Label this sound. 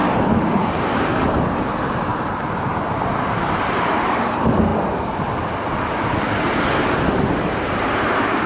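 wind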